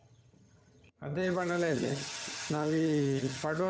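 Snake gourd pulp sizzling as it fries in oil in a pan, starting about a second in, with a voice holding long notes over it.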